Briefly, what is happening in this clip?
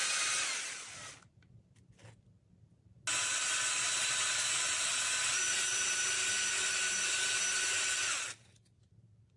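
Cordless drill spinning a small turned metal part while sandpaper is pressed against it: a steady motor whine with a sanding hiss.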